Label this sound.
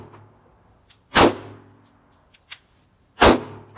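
pistol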